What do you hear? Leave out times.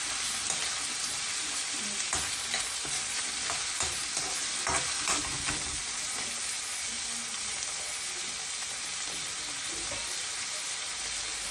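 Chopped ox heart and tomatoes frying in oil in a non-stick frying pan: a steady sizzle, with a spoon stirring and clicking against the pan many times.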